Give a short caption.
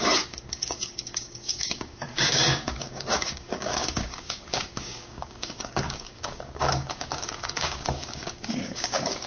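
Plastic wrapping crinkled and torn off a cardboard trading-card box, and the box opened by hand, in irregular crackles and clicks.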